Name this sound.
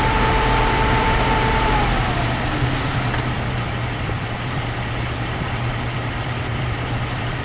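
A/C compressor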